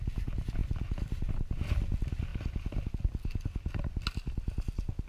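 Wind buffeting a chest-mounted GoPro's microphone: a steady low rumble made of rapid flutters. A couple of short sharp clicks near the end.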